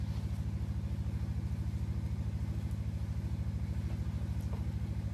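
An engine running steadily: a low hum with a fast, even pulse.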